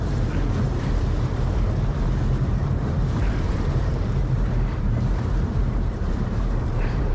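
Boat under way: its engine runs with a steady low hum, while water rushes along the hull and wind buffets the microphone.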